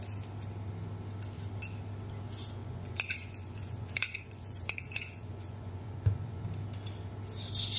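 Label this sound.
scrubbing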